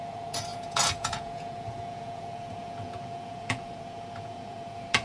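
Side cutters snipping the excess leads of newly soldered capacitors on an ECU circuit board: a handful of sharp clicks, the loudest about half a second in, then a duller knock near the end. A faint steady whine runs underneath.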